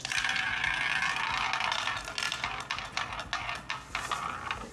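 Ball spinning around a small tabletop roulette wheel: a rolling rattle full of quick clicks that slows and thins into scattered clicks near the end as the ball drops among the pockets.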